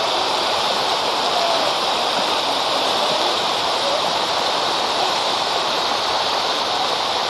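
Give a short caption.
A fast river rushing over rapids: a steady rush of water.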